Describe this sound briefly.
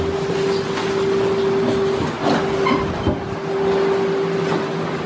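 Metro train running, with a steady whine held at one pitch over the rumble of the cars and scattered clacks and knocks.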